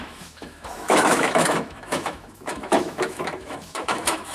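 Power window regulator and motor assembly scraping and clanking against the inner door sheet metal as it is worked out through the access opening, in several short rattling bursts.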